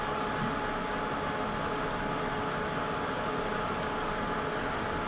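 Small handheld electric dryer blowing steadily over a wet watercolor painting to dry the paint: an even hiss of air with a constant motor whine.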